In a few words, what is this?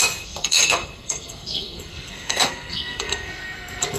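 drill stand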